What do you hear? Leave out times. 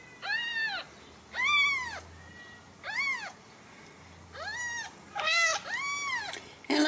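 Newborn Ragdoll kittens mewing.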